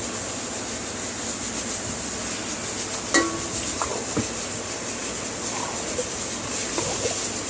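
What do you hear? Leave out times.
A spoon stirring rice in liquid in a cooking pot.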